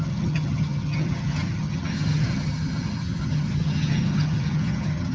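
Steady low engine hum at idle, heard from inside a car's cabin, with a faint hiss over it.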